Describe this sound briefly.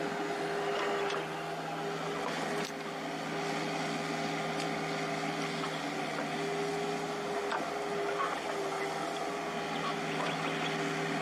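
Komatsu mini excavator's engine running with a steady hum while the machine digs, with scattered sharp knocks and clanks as the bucket works through brush and soil.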